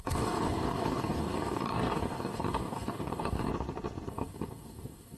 Sound effects > Objects / House appliances
250726 - Vacuum cleaner - Philips PowerPro 7000 series - head wheel spin
7000, aspirateur, cleaner, FR-AV2, Hypercardioid, MKE-600, MKE600, Powerpro, Powerpro-7000-series, Sennheiser, Shotgun-mic, Shotgun-microphone, Single-mic-mono, Tascam, Vacum, vacuum, vacuum-cleaner